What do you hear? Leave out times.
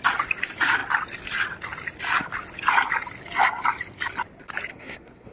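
Shallow pond water sloshing and splashing in irregular bursts, as when the water is worked by hand.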